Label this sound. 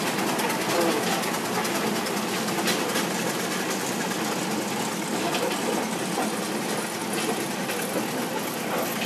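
tractor engine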